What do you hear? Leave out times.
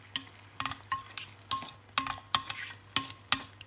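Chicken drippings sizzling in a glass roasting dish on the hob, with a few scattered clinks.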